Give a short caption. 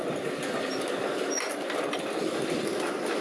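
Lisbon tram heard from inside the car as it climbs, with the steady whine of its electric motor and the rattle and clicking of the body and wheels on the rails.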